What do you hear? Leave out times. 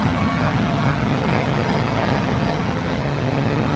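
John Deere 6030 pulling tractor's turbocharged six-cylinder diesel running steadily under load, a constant, even drone.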